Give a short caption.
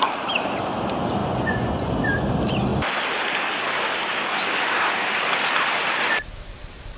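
Birds calling over steady outdoor ambience: a quick rattle of about nine short notes.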